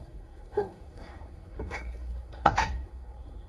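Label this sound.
wheel change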